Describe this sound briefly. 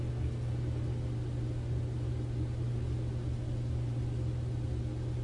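A steady low hum with a rumble beneath it, unchanging throughout.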